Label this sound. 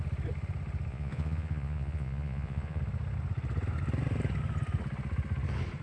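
motorcycle engine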